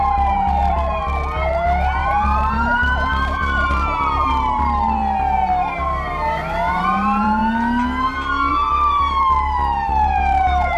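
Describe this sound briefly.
Several emergency-vehicle sirens wailing at once, their slow rising and falling glides overlapping. A two-tone hi-lo siren cuts in now and then. All of it sits over a steady low engine rumble.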